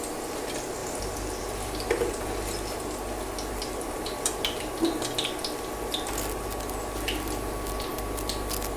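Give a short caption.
Battered chilli fritters deep-frying in hot oil in a kadai: a steady sizzle and bubbling with scattered crackles, and now and then the clink of a metal slotted spoon against the pan.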